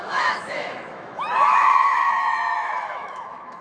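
A group of cheerleaders' voices: a unison chant ends about a second in, then the whole squad breaks into a loud, high-pitched group cheer and screaming that gradually fades away.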